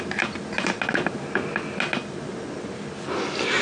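Light, irregular clicks and taps from hands handling, a quick run of about a dozen over the first two seconds, then quiet with a faint hiss near the end.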